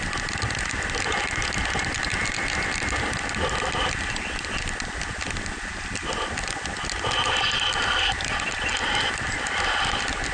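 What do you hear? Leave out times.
Wind rushing over the camera's microphone in flight on a tandem paraglider: a steady, constant noise with dense crackling and buffeting throughout.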